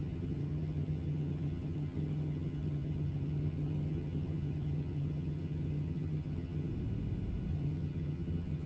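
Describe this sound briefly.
Cabin noise of a Boeing 737-800 on its descent to land, heard from a window seat over the wing: a loud, steady low rumble of airflow and its CFM56-7B turbofan engines, with faint steady high tones above it.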